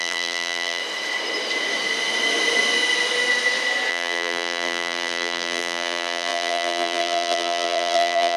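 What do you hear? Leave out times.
Class 377 Electrostar electric multiple unit pulling out and accelerating past.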